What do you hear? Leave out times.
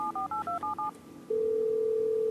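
Touch-tone telephone being dialed: a quick run of about eleven two-note key beeps.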